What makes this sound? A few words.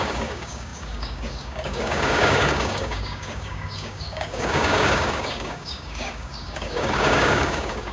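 sewing machine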